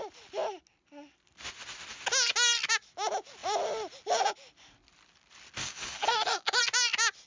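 A baby laughing in several bouts of quick, breathy belly laughs, the biggest in the middle and near the end. Twice a plastic bag rustles as it is shaken.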